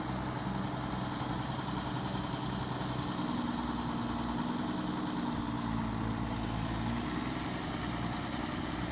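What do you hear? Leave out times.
Schlüter Super 1500 TVL tractor's diesel engine running steadily under load as it pulls a plough through stubble, its note wavering slightly in pitch.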